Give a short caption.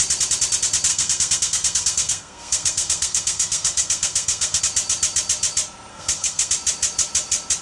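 Workshop press pump working in a fast, even pulsing rhythm, in several runs with short pauses, as the ram presses a rubber bushing into a rear suspension arm.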